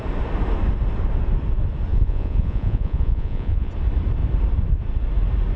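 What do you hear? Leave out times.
Jet engines of an Airbus A320-family airliner as it touches down and rolls out along the runway: a loud, steady rumble, with wind rumbling on the microphone.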